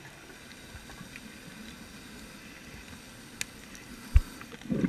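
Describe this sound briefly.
Scuba diver's exhaled breath bubbling out of the regulator, heard underwater.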